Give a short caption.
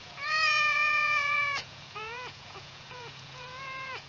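Red fox whining while its belly is rubbed by hand. There is one long, high whine.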